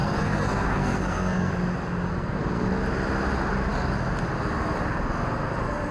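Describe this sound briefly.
Steady riding noise from a motorbike in city traffic: its engine running, with wind and road noise.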